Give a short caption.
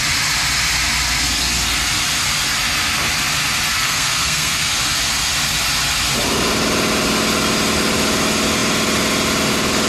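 Flatbed laser engraver running with a steady, loud hiss.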